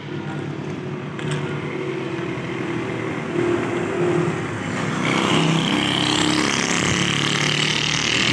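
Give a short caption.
A motor vehicle's engine running and growing steadily louder.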